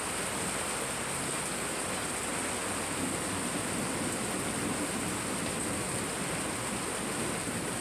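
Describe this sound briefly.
Steady rain falling, an even hiss that doesn't change, with no thunder.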